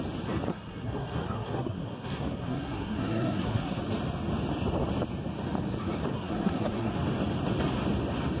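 Freight train tank cars rolling past: a steady rumble of steel wheels on rail, with wind buffeting the microphone.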